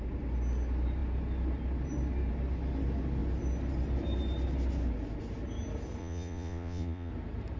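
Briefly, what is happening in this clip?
Truck diesel engine idling, heard from inside the cab as a steady low rumble, with light clicks and taps of handling over it.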